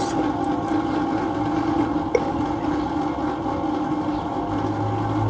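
A cold drink being sipped through a plastic straw, over a steady background hum.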